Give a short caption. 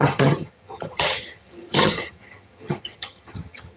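Eating with the hands from steel plates: fingers mixing rice against the metal.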